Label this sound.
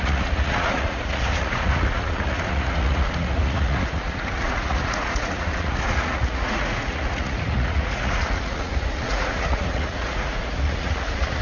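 wind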